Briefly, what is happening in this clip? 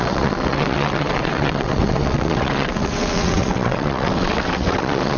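Electric motors and propellers of an FPV RC aircraft heard through its onboard camera: a steady running drone whose pitch steps up and down several times as the throttle changes, with wind rushing over the microphone and a thin high whine.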